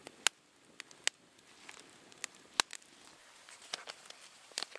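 Wood campfire crackling, with scattered sharp pops, the loudest about half a second, a second and a quarter and nearly three seconds in.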